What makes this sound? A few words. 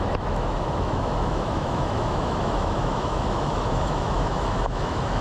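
river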